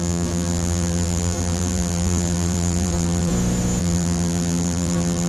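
Steady hiss with a low electrical hum and a faint high whine, the background noise of an old broadcast tape recording; nothing else stands out.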